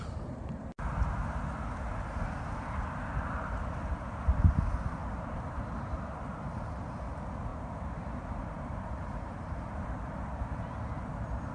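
Breeze buffeting the microphone by the lake as a steady low rumble, with one brief stronger gust about four and a half seconds in.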